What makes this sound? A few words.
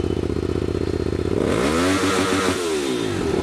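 motorcycle engine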